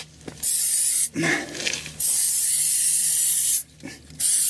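Aerosol can of Muc-Off dry chain cleaner spraying onto a motorcycle drive chain in several hissing bursts. The longest burst lasts about a second and a half near the middle, and a short one comes near the end.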